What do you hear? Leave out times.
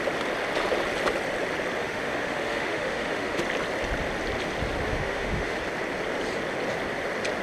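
Shallow mountain creek running over a rocky cobble bed: a steady rush of water.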